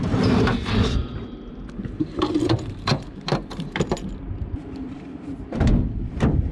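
A slide-out barbecue grill tray scraping as it is pushed back into its compartment in the side of a campervan, then keys jingling and several sharp clicks as the compartment hatch lock is worked. A loud thump comes about five and a half seconds in.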